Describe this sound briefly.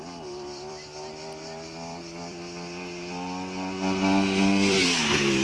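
Aprilia Tuono motorcycle engine approaching under throttle, its note climbing slowly.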